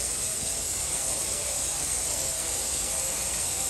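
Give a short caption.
Garden hose spraying water in a steady hiss.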